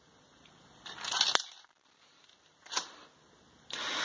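Handling noise from a leather glove fitted with metal finger blades being moved about: a short scraping rustle ending in a sharp click about one and a half seconds in, and another brief rustle near three seconds.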